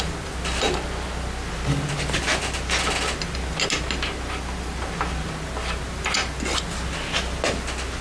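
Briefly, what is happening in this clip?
Small metal parts clicking and clinking as a flange is turned by hand onto the threaded shaft of a buffing wheel arbor.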